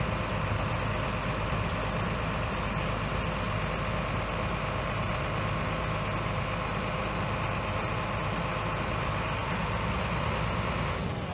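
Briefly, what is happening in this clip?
Caterpillar 3116 6.6-litre inline-six turbo diesel of a GMC C7500 truck idling steadily.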